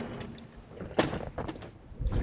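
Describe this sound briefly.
Chalk writing on a blackboard: irregular taps and short scratchy strokes.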